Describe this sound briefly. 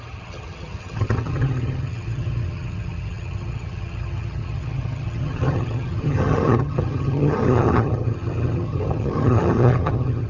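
2017 Alfa Romeo Giulia's exhaust, revved several times on the stock muffler and resonator.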